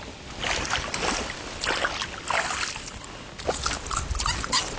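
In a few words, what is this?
fish splashing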